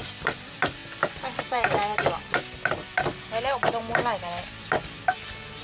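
Wooden pestle pounding food in a mortar: repeated thuds about three a second, stopping shortly before the end.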